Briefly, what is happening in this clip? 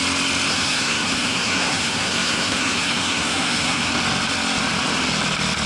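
Briggs & Stratton LO206 single-cylinder four-stroke kart engine running hard at racing speed, close up from on board. Its revs rise and fall again and again as the kart brakes for corners and accelerates out of them, over a steady hiss.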